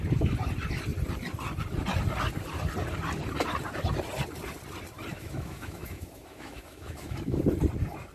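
A pack of American Bully dogs running about on grass, with irregular scuffling and a few short dog whines about eight seconds in.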